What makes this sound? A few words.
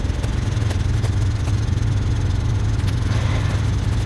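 UTV engine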